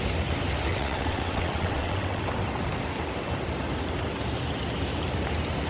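Steady low rumble of a three-locomotive CN freight train's diesels, heard from far off as the train moves away, mixed with wind on the microphone.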